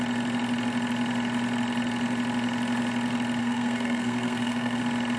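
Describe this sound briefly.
Sears 'Tower' home-movie projector running steadily, its motor and film transport giving a constant mechanical hum with an unchanging drone.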